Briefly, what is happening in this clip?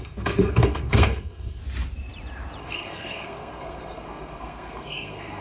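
Plastic food storage containers clunking and clattering as they are set into a refrigerator's crisper drawer and onto its shelves: a run of irregular knocks and thunks.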